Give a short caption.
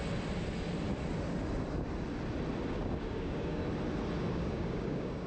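Steady jet-airliner noise on an airport ramp, a loud rumbling roar with a thin high turbine whine on top.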